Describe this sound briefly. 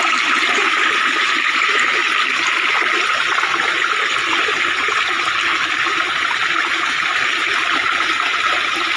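Shallow stream water running and trickling steadily over rocks, heard close up.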